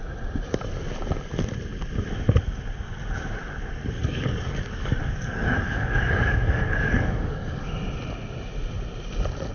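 Wind buffeting the microphone and water rushing past the hulls of a Hobie Cat 16 catamaran sailing fast, around 20 mph. A few sharp knocks, the loudest about two seconds in, come as the hull meets the chop, and a higher hiss swells for a couple of seconds about midway.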